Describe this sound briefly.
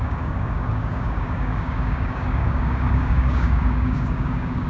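Outdoor traffic noise.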